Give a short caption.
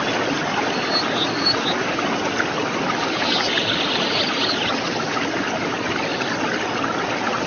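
River water flowing over rocks: a steady, even rush of running water.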